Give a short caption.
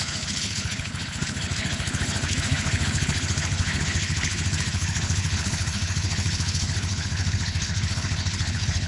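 1996 BMW R 1100 GS's air/oil-cooled boxer twin idling steadily with an even low beat.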